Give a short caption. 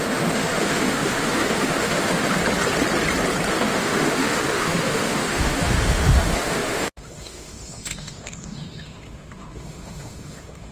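Steady rushing of a shallow stream running over rocks.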